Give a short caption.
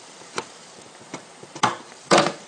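Scattered light clicks and taps from a hand handling a glass terrarium's hinged front panel.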